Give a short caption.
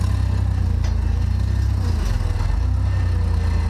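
3rd-generation Toyota 4Runner's engine running steadily while the truck crawls over desert rocks, with a loud, even low drone.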